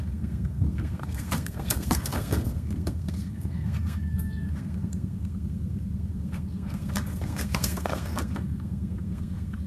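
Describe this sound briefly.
Cardboard figure boxes handled by hand: scattered faint rustles, scrapes and taps as they are picked up, turned and set side by side, over a low steady hum.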